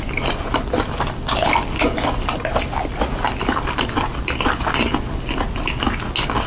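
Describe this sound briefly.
Close-miked chewing of a mouthful of spicy-sauced grilled sea eel, with many small clicks from the mouth.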